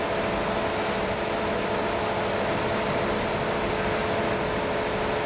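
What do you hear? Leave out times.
Automatic car washing machine running: a steady mechanical hum over a continuous hiss.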